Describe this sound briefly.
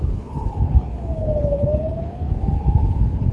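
A siren wailing.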